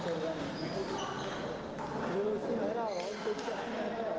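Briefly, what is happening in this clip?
Table tennis balls clicking off bats and tables, many short high pings at irregular intervals, over voices chatting in the background.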